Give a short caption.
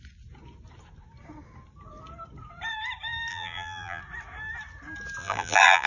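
Gamefowl roosters crowing several times.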